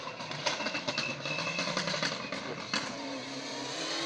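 Rally car engine coming up the hill toward the listener under hard acceleration, growing louder as it nears, with a scatter of sharp cracks in the first few seconds.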